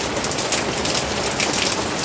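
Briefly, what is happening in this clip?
Steady rain: an even, continuous wash with many sharp individual drop hits close by.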